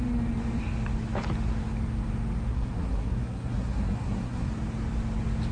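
Steady low background hum, with a short falling tone at the very start and a brief high squeak about one and a half seconds in.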